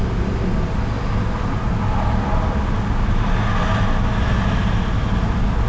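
Steady low rumble and hiss of background noise, swelling slightly in the middle.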